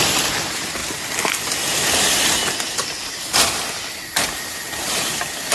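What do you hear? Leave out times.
Rustling of plants.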